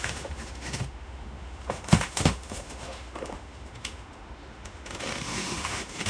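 Hands handling a taped cardboard box: scattered taps and knocks on the cardboard, two sharper knocks about two seconds in, and a soft rustle over the packing tape near the end.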